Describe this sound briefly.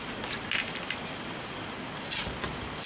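Scattered handling noises of hand craft work.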